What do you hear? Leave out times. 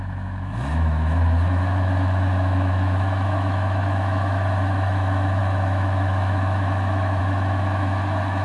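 Ingersoll Rand BL370 backhoe loader's engine running while the machine is worked, its revs going up and down.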